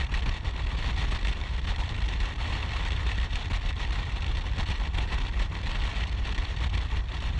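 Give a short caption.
Motorcycle cruising steadily on the road: a low, even engine rumble under heavy wind rush buffeting a helmet-mounted microphone.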